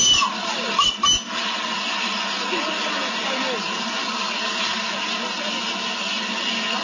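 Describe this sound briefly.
Steam locomotive 60103 Flying Scotsman (LNER Class A3 Pacific) passing slowly at close range with a steady hiss of steam.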